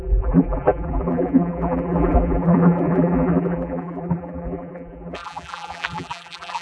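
Shallow water splashing and sloshing as a released bull redfish kicks away from the angler's hands, loudest in the first few seconds with a sharp splash about half a second in, then settling to a quieter wash of water.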